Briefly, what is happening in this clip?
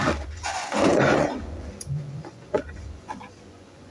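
Plastic toy train engines and tenders being handled and set down on a table: scattered clicks, light knocks and rustles of plastic parts.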